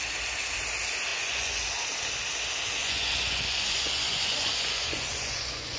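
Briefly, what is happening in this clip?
Chunks of meat sizzling on a large steel pan made from a disc-harrow disc, set over a fire in a washing-machine-drum burner.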